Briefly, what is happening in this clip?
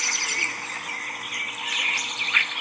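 A chorus of songbirds chirping and singing, several birds calling over one another.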